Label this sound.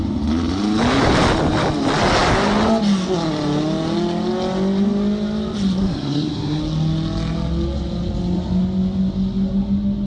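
car engine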